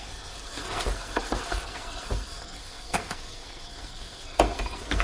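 Wooden spatula stirring thick chicken gravy in a steel pot, the gravy sizzling over the flame. A few sharp knocks of the spatula against the pot, the loudest near the end.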